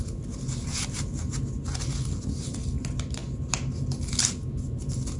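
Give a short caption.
Strips of thin cardboard from paper-towel and toilet-paper rolls rustling and scraping against each other as they are threaded through a woven basket, with scattered small clicks, over a low steady hum.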